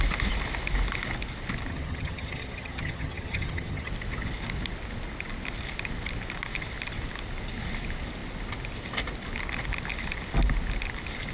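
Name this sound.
rain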